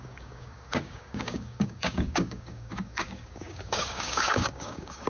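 Metal sockets clicking and knocking as they are put back into a plastic socket-set case, a few sharp clicks spread over several seconds. Near the end the car's hood is slammed shut with one loud, deep thud.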